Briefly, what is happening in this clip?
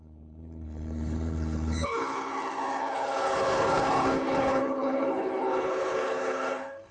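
Leslie S-3B, Leslie S-3P and Nathan Airchime P5 cast locomotive air horns, mounted on a truck and sounding together as one chord. There are three blasts.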